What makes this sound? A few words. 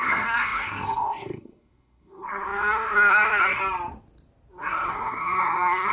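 cat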